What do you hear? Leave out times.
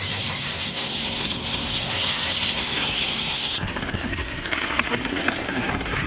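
Mountain bike riding fast down a gravel trail: tyres crunching and rattling over loose gravel, with wind buffeting the camera microphone.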